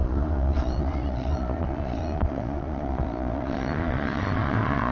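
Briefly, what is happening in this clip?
Freight train cars rolling past on the rails with a steady low rumble.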